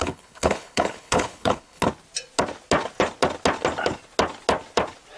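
Hammer striking upward into the underside of a wooden roof, knocking protruding nails back up through the plywood: a steady run of sharp blows, about three a second, that stops shortly before the end.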